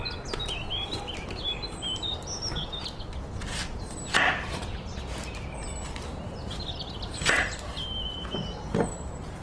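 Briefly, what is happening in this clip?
Small birds chirping.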